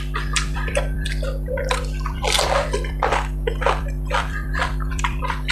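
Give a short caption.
Close-up eating of golgappa (pani puri): crisp hollow puris cracking and crunching as they are bitten, with chewing, slurping of the spiced water and splashes as puris are dipped into the bowl of pani. Many small crackles throughout, with a few louder bites, over a steady low hum.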